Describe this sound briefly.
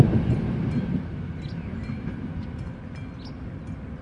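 Passenger express train of Czech Railways coaches passing over the level crossing, wheels clattering on the rails.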